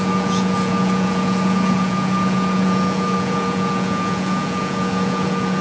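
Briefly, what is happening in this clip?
Cabin noise of a CRJ1000 taxiing: its rear-mounted GE CF34 turbofans at low power give a steady hum with a constant low drone and a higher whine over it.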